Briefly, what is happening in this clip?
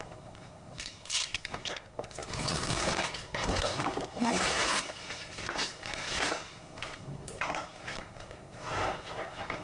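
Hands rubbing and pressing across a skateboard deck and its sheet of grip tape, making repeated irregular scraping strokes.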